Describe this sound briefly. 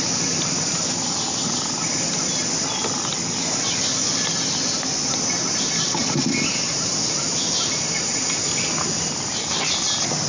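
Steady high-pitched insect chorus.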